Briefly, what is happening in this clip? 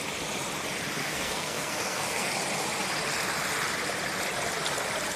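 Water spilling over a small stepped weir into a stream.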